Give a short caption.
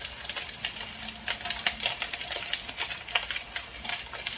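Dumplings frying in hot oil in a nonstick pan.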